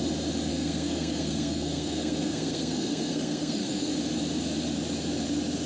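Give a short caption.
Airbus A319 airliner's jet engines running steadily on the ground, a constant low rumble with a thin whine above it.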